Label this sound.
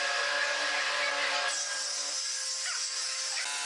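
sander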